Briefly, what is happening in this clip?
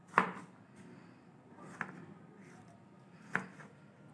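Kitchen knife cutting tomatoes on a plastic cutting board.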